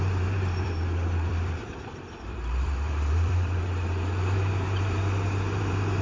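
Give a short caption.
Crawler bulldozer's diesel engine working as it pushes dirt, a deep steady drone.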